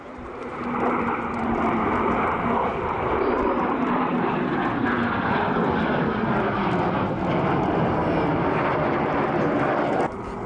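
Eurofighter Typhoon's twin EJ200 jet engines, loud jet noise that builds about half a second in and holds, falling in pitch as the fighter passes. The noise drops suddenly near the end.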